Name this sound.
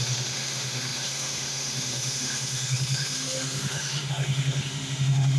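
riding mower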